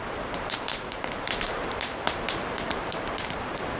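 Campfire of burning logs crackling, with many irregular sharp pops over a faint hiss.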